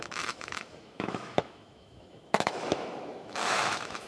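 Aerial fireworks going off: several sharp bangs, the loudest about two and a half seconds in, with stretches of crackling hiss between them, the longest near the end.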